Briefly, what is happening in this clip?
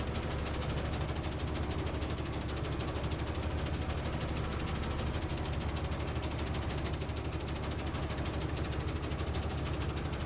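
Farm tractor's diesel engine running steadily under way, heard from inside the cab, a continuous rapid clatter of firing pulses with a strong low drone.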